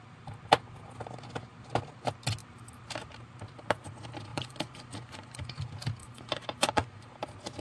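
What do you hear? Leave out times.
Irregular light clicks and taps of pliers, a screwdriver and small metal parts as an old power transformer is disconnected and unscrewed from its metal mounting plate.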